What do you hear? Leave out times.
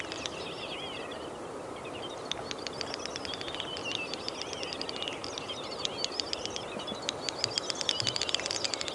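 Great snipe lek display.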